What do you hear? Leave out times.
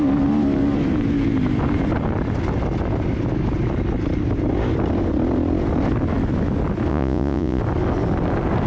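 Motocross bike engine running hard, its pitch rising and falling repeatedly as it revs through the gears.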